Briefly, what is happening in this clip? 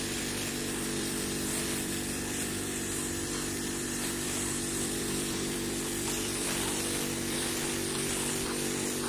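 Pressure washer running steadily: a constant motor hum under the hiss of the high-pressure water jet spraying across clay roof tiles.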